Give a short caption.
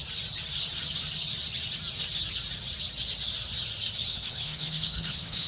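A flock of small birds in the trees chattering continuously, a dense mass of high chirps.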